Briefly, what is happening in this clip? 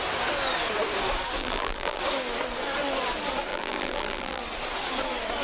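Racing cars passing at speed one after another, their engine pitch sweeping down as each goes by.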